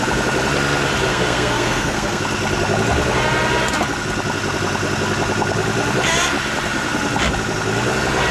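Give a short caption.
Daihatsu Hijet mini truck engine revving up and dropping back again and again as the fully loaded truck, in four-wheel-drive low, tries to crawl out of a mud hole and stays stuck.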